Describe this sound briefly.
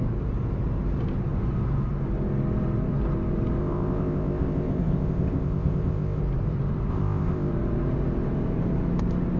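VW Golf 7.5 GTI TCR's turbocharged 2.0-litre four-cylinder pulling hard at track speed, heard from inside the cabin over tyre and road rumble. Its pitch climbs in stretches through the gears.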